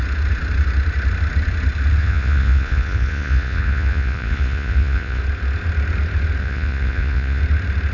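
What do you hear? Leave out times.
Go-kart engine running continuously over a strong low rumble.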